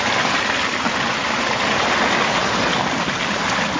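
Fast water gushing and splashing steadily over a net and plastic sheet, churning around a hand held in the flow.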